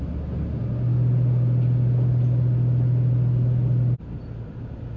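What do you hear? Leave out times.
Diesel railcar engine running steadily as a loud, even drone.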